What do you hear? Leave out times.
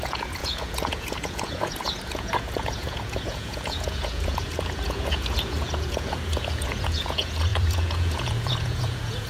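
A dog lapping from a handheld plastic tub: a run of small, irregular wet clicks over a low steady rumble.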